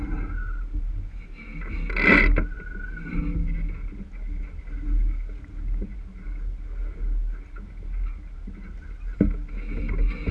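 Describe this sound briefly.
Sailboat under way in a fresh breeze: a steady low wind rumble on the microphone with water rushing along the hull. Several louder rushing surges come through.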